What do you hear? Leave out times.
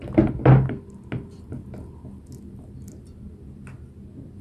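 Wooden spoon tapping and scraping against a glass mixing bowl while working soft butter.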